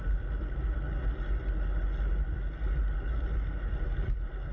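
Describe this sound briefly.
Steady rushing and rumbling of wind over a handlebar-mounted camera's microphone as the road bike rides along at speed, heaviest in the low end.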